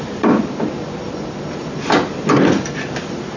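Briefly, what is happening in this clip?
Short clunks and clicks of a reloading press and brass cases as fired .223 Rem cases are run up into a Redding Instant Indicator die one at a time and taken out. There are four main knocks.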